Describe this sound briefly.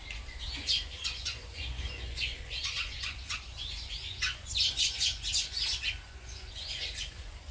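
Eurasian tree sparrows chirping at a seed feeder: many short, high chirps in quick clusters, overlapping and continuous.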